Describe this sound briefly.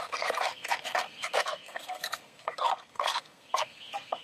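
A spoon stirring hot chocolate mix into water in a cup.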